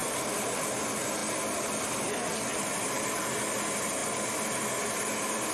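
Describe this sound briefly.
Large gas burner under the cooking pot, burning with a steady, even rush of noise that does not change or break.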